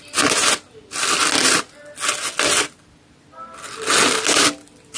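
Thin plastic bag stretched over a plant pot crinkling and tearing as a knife blade is pushed through it, in about five short bursts.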